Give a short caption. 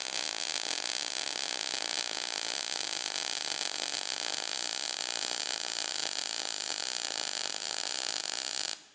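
MIG/MAG welding arc burning on steel plate with wire feed speed and voltage correctly matched, giving an even, regular crackle.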